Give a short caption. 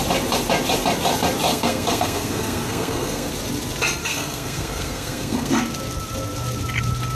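A metal ladle and spatula scraping and clanking against a wok of frying rice over a hiss of sizzling.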